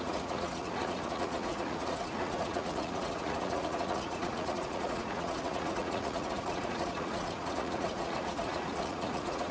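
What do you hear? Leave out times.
ZIL-157K six-cylinder petrol engine of a 1968 ZIL-157 KE army truck idling steadily, heard up close at the engine bay.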